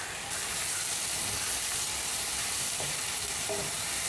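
Chopped onions and shallots sizzling in hot oil in a stainless steel pan. The sizzle grows louder about half a second in, with a couple of light taps as the onions are stirred with a wooden spoon.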